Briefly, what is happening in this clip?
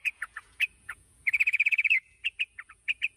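White-rumped shama singing in separate phrases with pauses between.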